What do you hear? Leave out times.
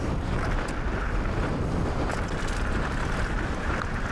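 Downhill mountain bike ridden fast down a dry dirt and gravel trail, heard from a bike-mounted action camera: a deep, steady rush of wind on the microphone mixed with tyre noise on the loose dirt and the bike rattling.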